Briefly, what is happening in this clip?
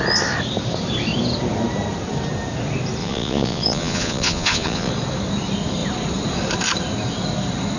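Scattered sharp clicks and scrapes of a blade cutting and peeling kohlrabi, with birds chirping over a steady outdoor background.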